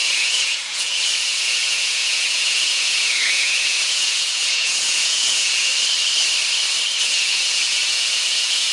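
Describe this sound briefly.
Acetylene air-induction turbo torch burning steadily against a copper pipe joint during silver soldering: a constant hiss with a steady high whistle running through it, as air is drawn into the nozzle to feed the flame.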